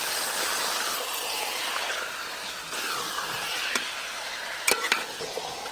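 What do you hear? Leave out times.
Washed raw mutton pieces sizzling as they go into hot mustard oil and fried onions in a metal pot.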